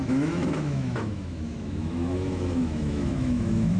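Kimera EVO37's four-cylinder engine running at low speed and being blipped, its pitch rising and falling twice as the car rolls slowly past.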